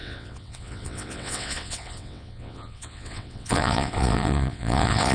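A sweet gum stake driven into the ground is rubbed across its top in loud, buzzing strokes about a second long, starting about two-thirds of the way in. This is worm fiddling: the vibration sent into the soil drives earthworms up to the surface.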